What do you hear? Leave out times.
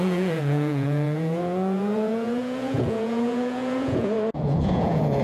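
Rally cars on a tarmac stage passing one after another, their engines revving hard, the pitch dropping and climbing again and again as they brake and accelerate through hairpins, with some tyre squeal.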